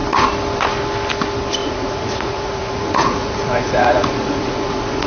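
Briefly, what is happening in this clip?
Tennis ball struck by a racket on forehand groundstrokes.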